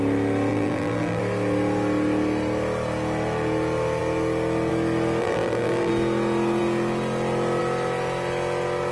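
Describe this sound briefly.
Supercharged 5.4-litre V8 of a 2004 Ford F-150 SVT Lightning running hard at high revs on a chassis dynamometer, its note holding fairly steady.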